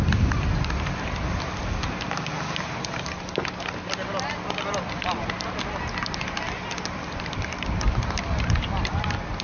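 Field-hockey play heard from the pitch side: many short sharp clacks of hockey sticks hitting the ball, with players' voices calling out faintly. A low rumble is loudest at the start, fades, and swells again near the end.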